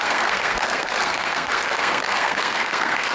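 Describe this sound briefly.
Audience applauding steadily, a dense patter of many hands clapping, welcoming a judge just introduced.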